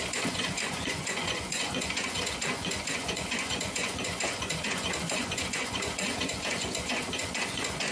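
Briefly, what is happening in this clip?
A hand-operated bat-rolling machine pressing the barrel of a composite baseball bat between its rollers as the bat is worked back and forth, giving a steady run of quick small clicks and ticks.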